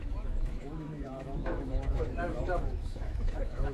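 Hoofbeats of harness horses trotting on grass as they pass pulling sulkies, with people talking in the background.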